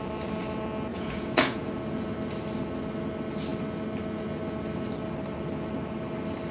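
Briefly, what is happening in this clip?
Steady electrical hum made of several even, unchanging tones.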